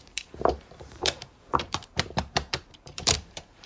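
Mahjong tiles clacking against one another on a felt-covered table: a dozen or so irregular sharp clicks, the loudest a little past three seconds in.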